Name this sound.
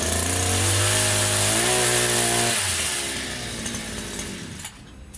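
chainsaw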